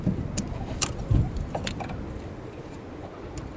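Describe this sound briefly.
Scattered metallic clicks and clinks of a ratchet, socket and extension on the 10 mm bolts holding the wheel cylinder to the back of a Peugeot 206's rear brake drum, as a bolt is worked loose.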